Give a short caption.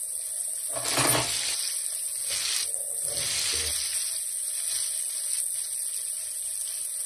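Flour-dredged Black Sea gobies frying in a pan, a steady sizzle, with a few short knocks.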